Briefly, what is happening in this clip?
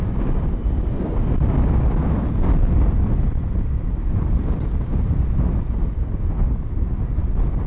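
Loud wind rush and buffeting on the microphone of a camera on a moving motorcycle, with the bike's engine and road noise underneath.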